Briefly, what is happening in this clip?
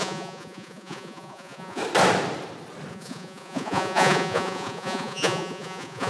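Squash rally.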